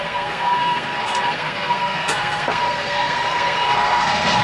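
Steam locomotive approaching, a long steady whistle note held throughout and its rumble growing louder near the end. A few sharp clicks in the middle.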